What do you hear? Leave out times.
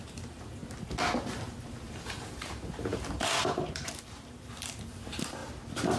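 Kittens scrambling and pouncing on and around a cardboard pizza box: a few scattered scuffs and knocks.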